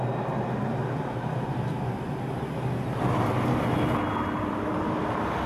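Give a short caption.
Alstom Citadis electric tram running close past a tram-stop platform, with a steady high whine over a low rumble.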